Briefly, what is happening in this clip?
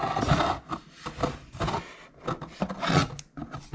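Unboxing handling: a metal computer dock being worked out of a foam insert in a cardboard box and turned over in the hands. Irregular rubbing, scraping and rustling of foam, cardboard and metal, in uneven bursts with short pauses.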